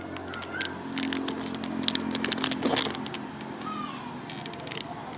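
Plastic retail packaging crinkling and crackling in the hand in a run of sharp clicks, loudest from about half a second in to about three and a half seconds in, over a steady low engine-like hum.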